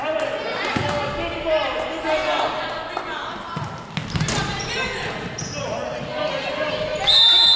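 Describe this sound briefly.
Voices echoing in a school gymnasium during a basketball game, with a basketball bouncing on the hardwood court.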